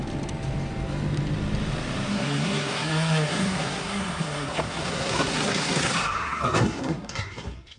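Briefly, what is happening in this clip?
A car speeding up, its engine and the rush of the road growing louder.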